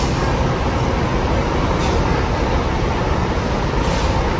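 Diesel coach bus engine running with a steady low rumble as the bus moves slowly past.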